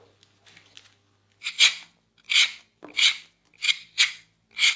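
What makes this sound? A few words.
vegetable peeler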